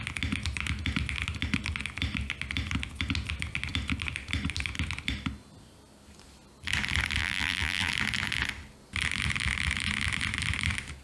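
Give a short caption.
Leobog K81 mechanical keyboard, modded with lubed switches, being typed on in a steady, fast stream of keystrokes.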